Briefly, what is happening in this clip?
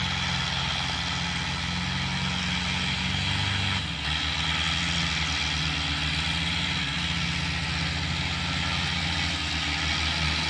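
Diesel tractor engines running hard under load, hauling a loaded trolley.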